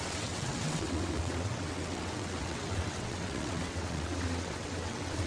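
Heavy rain pouring down in a loud, steady hiss, with a low hum underneath.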